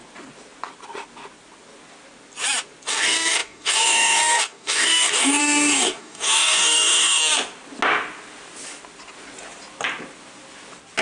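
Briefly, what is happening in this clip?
Bench work on a small cordless driver's motor parts.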